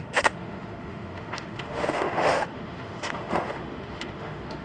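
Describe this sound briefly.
A person slurping ramen noodles in short bursts.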